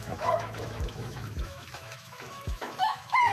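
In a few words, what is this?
rooster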